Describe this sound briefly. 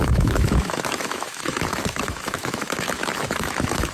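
Rain falling steadily on surfaces, a dense crackle of many separate drop hits.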